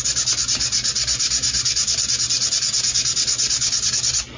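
Sandpaper rubbed in quick, even, light strokes against the cane tube of a bassoon reed blank, about seven strokes a second; the strokes stop shortly before the end. The sanding smooths out a small hole in the side of the tube that could otherwise leak.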